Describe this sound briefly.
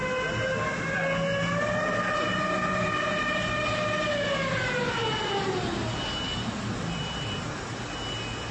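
Electric whine from an induction bar-heating line.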